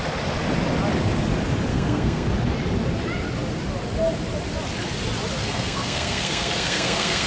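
Wind buffeting the microphone of a moving bicycle as a low rumble, with faint voices of people nearby. Near the end a hiss of spraying water from fountain jets grows louder as the bike nears them.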